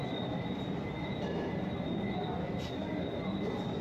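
Steady room background noise, an even rumble with a faint continuous high-pitched whine, as the camera pans across the display.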